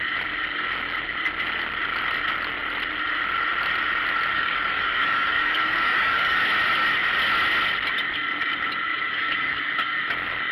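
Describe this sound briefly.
Race car engine running under load, heard loud from inside the stripped, roll-caged cabin, with a steady high whine over the noise.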